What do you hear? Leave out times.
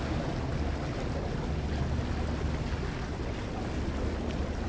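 Sound-designed underwater water rush: a loud, steady churning of water with a deep rumble beneath.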